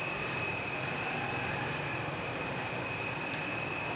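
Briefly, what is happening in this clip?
Steady machine noise with one constant high-pitched whine.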